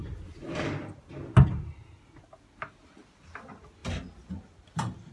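Scattered knocks and clicks of handling, the loudest a single sharp knock about one and a half seconds in, after a short rustle; a few lighter clicks follow.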